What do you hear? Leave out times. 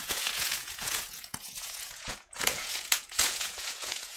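Plastic packaging and bubble wrap crinkling and rustling as they are handled to get a vinyl record out, with irregular small clicks.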